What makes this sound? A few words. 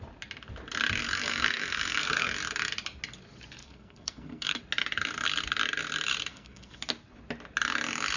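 tape runner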